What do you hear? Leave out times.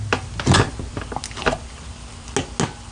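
Butter slime made with Model Magic air-dry clay being poked, squeezed and stretched by hand, giving irregular sticky clicks, pops and crackles.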